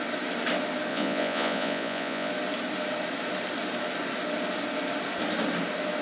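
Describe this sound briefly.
Sweet-and-sour sauce sizzling in a hot wok while a metal ladle stirs and tosses fried pork pieces, the ladle scraping and knocking against the pan.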